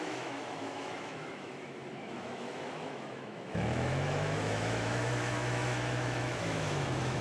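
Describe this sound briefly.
Racing lawnmower engines running on a dirt track.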